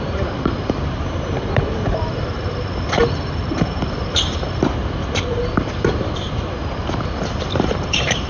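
Tennis ball on a hard court: a string of sharp pops from racket strings hitting the ball and the ball bouncing, spaced irregularly about half a second to a second apart. The loudest pop, a serve, comes about three seconds in, followed by the hits and bounces of a rally.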